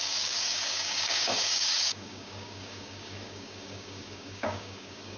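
Battered green beans frying in hot olive oil in a frying pan: a steady sizzle, with a few short clicks of metal tongs against the pan. The loud sizzle cuts off abruptly about two seconds in, leaving a much fainter sizzle.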